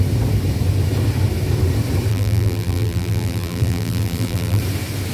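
Small steam tank engine running, heard from the cab: a steady heavy rumble of the engine and wheels on the track. Near the end, a steady whistle blast starts.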